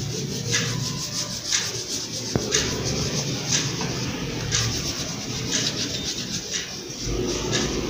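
Pastel crayon rubbing across sketchbook paper in repeated short strokes, a faint scratchy sound recurring about once a second as the pomegranate is coloured in.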